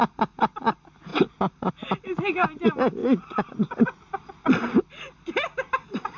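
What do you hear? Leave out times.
A woman laughing hard in quick, repeated bursts.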